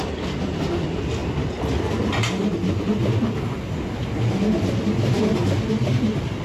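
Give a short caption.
Southeastern Networker electric multiple unit (class 465/466) running in on the station approach, a rumble of wheels on rail growing steadily louder. Brief clicks and squeals from the wheels come through now and then as it crosses the pointwork.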